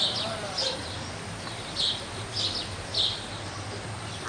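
A bird chirping repeatedly: short, high chirps every half second or so, with a longer gap in the middle, over a faint steady outdoor hum.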